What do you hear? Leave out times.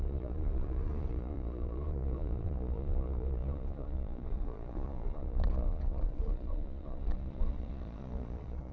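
Moving car heard from inside the cabin on a wet road: a steady low engine and road drone with tyre hiss, shifting in level a few times, and a few light clicks.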